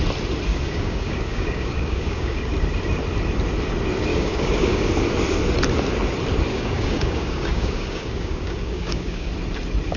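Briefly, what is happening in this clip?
Surf breaking and washing over jetty rocks, with wind on the microphone giving a steady low rumble.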